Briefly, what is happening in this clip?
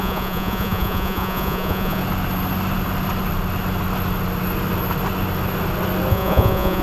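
Truck engine running steadily under load with road noise, climbing a rough dirt road.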